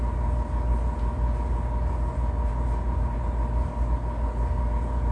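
Steady low rumble with a faint steady hum, under the soft, uneven rubbing of an oiled cloth being scrubbed around inside a motorcycle cylinder bore.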